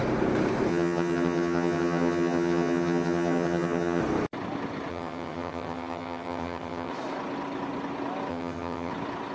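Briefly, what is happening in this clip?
Truck-mounted cranes' engines running steadily under work.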